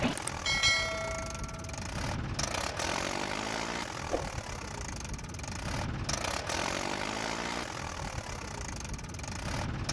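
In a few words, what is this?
engine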